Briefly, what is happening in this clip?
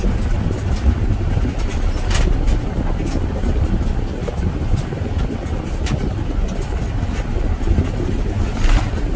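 Car driving on the road, a steady low rumble of tyres and engine, with a few short ticks or rattles.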